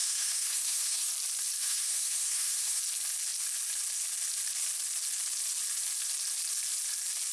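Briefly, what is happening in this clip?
Strip of scored pork belly sizzling steadily as it fries in its own rendered fat in a frying pan.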